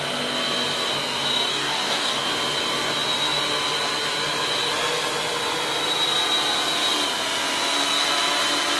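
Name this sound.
drone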